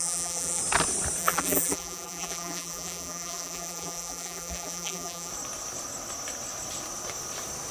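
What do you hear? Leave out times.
Steady chorus of rainforest insects.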